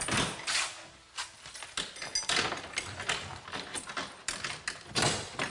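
Footsteps, then keys and a lock clicking at a barred metal cell door. A heavy metal clank about five seconds in as the cell door is unlocked and pulled open.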